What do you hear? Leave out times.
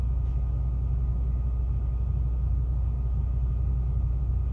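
Steady low rumble of an idling truck engine, unchanging.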